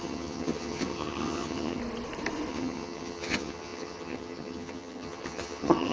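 Honeybees buzzing steadily over an opened hive, their drone wavering a little in pitch. A few light clicks and one sharper knock about six seconds in as a wooden-and-plastic frame is worked loose in the polyurethane hive body.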